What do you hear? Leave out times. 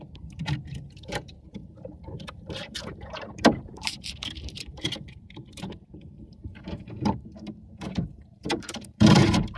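Wet nylon gillnet being hauled in hand over hand across the side of a small wooden boat: irregular rustling and scraping of the mesh, with water dripping and sharp knocks against the hull, swelling in louder bursts as armfuls of net come aboard.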